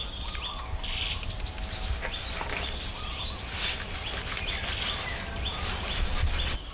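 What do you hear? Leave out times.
Birds chirping while raw meat is handled and cut on a wooden chopping board.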